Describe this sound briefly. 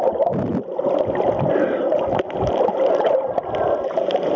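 Muffled underwater water noise picked up by a waterproof camera's sealed microphone: a steady gurgling with scattered clicks throughout.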